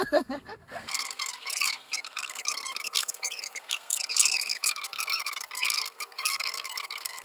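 A dense chorus of high chirping and chattering animal calls, with no low end, starting about a second in and cutting off abruptly near the end.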